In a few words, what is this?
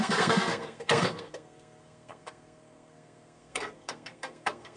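diesel engine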